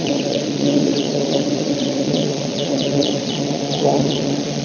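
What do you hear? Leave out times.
Small birds chirping outdoors, short high chirps often in quick runs, over a faint steady low rumble of background noise.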